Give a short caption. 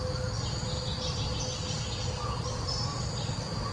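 Outdoor insect chorus: a steady, high insect drone goes on throughout. Short, falling bird chirps come now and then, over a constant low rumble.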